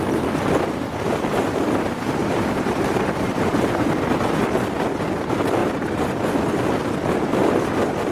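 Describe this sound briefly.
Steady rushing wind buffeting the microphone held out of a High Speed Train's window at speed, over the constant running noise of the train on the rails.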